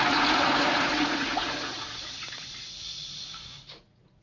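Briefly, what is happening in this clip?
Crane blowout toilet flushing on its pressurised flush valve.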